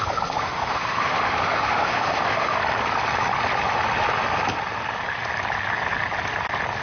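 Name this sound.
water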